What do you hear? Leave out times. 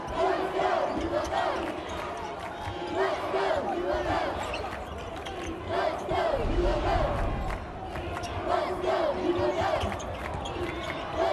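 Arena sound of a college basketball game: a basketball dribbling on the hardwood court, repeated knocks over a steady crowd din with scattered shouts.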